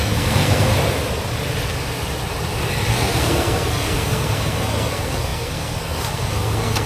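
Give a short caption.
Off-road SUV's engine running at low speed, a low steady rumble.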